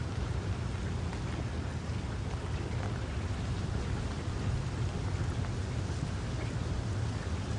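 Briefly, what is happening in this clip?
Steady rain falling on open water: a dense, even patter of drops, with a constant low rumble underneath.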